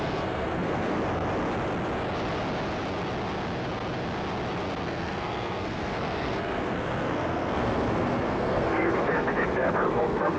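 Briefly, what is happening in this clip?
The Space Shuttle's solid rocket boosters and main engines firing at liftoff and during the climb: a loud, steady, unbroken rocket roar.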